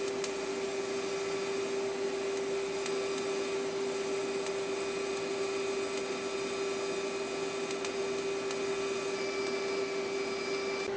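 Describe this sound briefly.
TIG welding arc from an AHP AlphaTIG 200X.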